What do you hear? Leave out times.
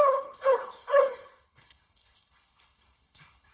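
A dog barking.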